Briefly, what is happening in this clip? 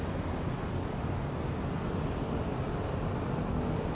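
Steady road traffic of motorbikes and cars passing.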